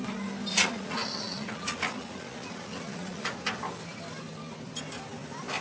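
Wrench working a bolt at a truck's leaf-spring mount: a few scattered sharp metallic clicks over a steady low hum.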